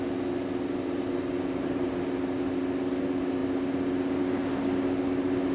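Road noise inside a car's cabin while cruising: a steady wash of tyre noise with a constant low hum. The left channel carries the noise before road-noise deadening work and the right channel after it.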